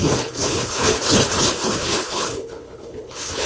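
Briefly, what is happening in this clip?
Paint roller worked quickly up and down a wall.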